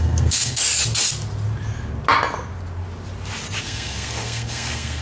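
Aerosol brake cleaner sprayed in three quick hissing bursts onto a new brake rotor, then a single knock, then a rag rubbing over the rotor face to wipe off its cosmoline rust-inhibitor coating.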